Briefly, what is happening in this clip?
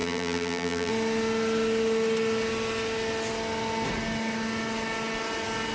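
Electric motor and hydraulic pump of a manual-tie horizontal cardboard baler running, a steady whining hum that holds one pitch throughout.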